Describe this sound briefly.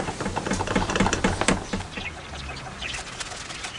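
The hose fitting on a foot tyre pump is tightened with a hex-bit tool and by hand, giving a run of sharp metal clicks and scrapes.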